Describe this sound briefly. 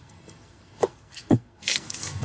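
Knocks and clunks of a person climbing into a John Deere Gator utility vehicle and settling at the wheel.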